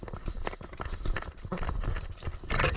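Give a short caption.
Rustling and crackling of leaves, twigs and dry undergrowth as someone pushes through brush on foot.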